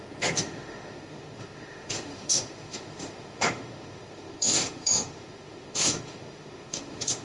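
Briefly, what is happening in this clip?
Knife cutting small tomatoes over a stainless steel mixer jar, with pieces dropping in: about a dozen scattered sharp clicks and taps over faint room noise.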